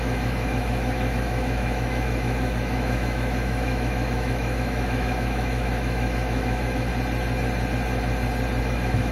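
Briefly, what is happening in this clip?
Steady mechanical hum with several held tones, unchanging throughout.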